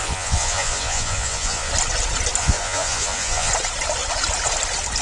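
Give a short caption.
Shallow rocky stream flowing and trickling, a steady rush of water with no voices.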